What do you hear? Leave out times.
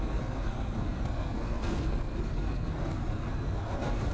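Steady road and engine noise inside a car's cabin while it drives at highway speed, a continuous low rumble.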